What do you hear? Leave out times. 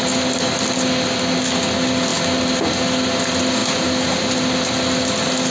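Plastic packaging and bubble wrap handled and rustled.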